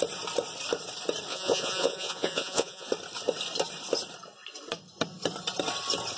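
Cut green guava pieces being tossed with masala in a steel container, knocking against the metal in a steady rhythm of about three strokes a second, each with a short metallic ring. The knocking pauses for about a second a little past halfway, then resumes.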